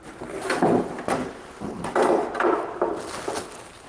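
Irregular rustling and light clatter of kit parts and packaging being handled and unpacked, a series of short scrapes and knocks with the loudest about two and two and a half seconds in.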